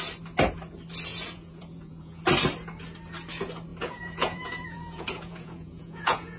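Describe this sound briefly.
Plastic pond pump housing being handled and fitted back together: scattered clicks and knocks.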